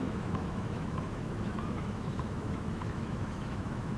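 A tennis ball bounced repeatedly on a hard court by the server before serving: faint, evenly spaced ticks, nearly two a second, over the low murmur of the crowd.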